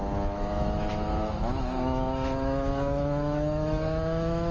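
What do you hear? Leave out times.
Kawasaki Ninja two-stroke motorcycle engine pulling under throttle.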